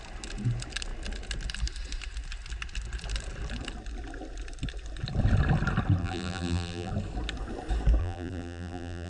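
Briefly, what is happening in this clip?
Underwater ambience picked up by a camera on the seabed.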